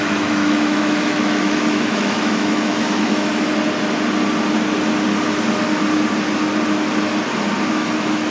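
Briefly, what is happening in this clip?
Diesel engine of heavy logging equipment working in the woods, a steady engine hum with a held tone.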